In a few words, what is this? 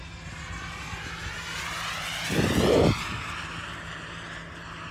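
model jet turbine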